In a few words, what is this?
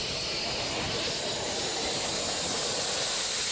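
jet turbine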